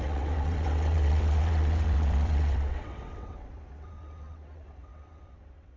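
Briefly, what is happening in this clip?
Small vibratory road roller compacting loose gravel fill.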